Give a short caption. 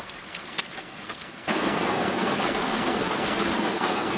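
Sliced beef and onions sizzling in a frying pan, with the metal tongs clicking and scraping against the pan as the meat is turned.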